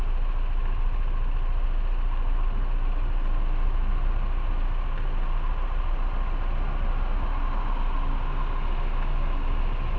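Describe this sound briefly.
Motorcycle engine idling with a steady low hum while stopped in city traffic.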